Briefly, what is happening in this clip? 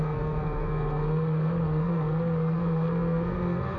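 IMCA Sport Mod race car's V8 engine running continuously and loudly.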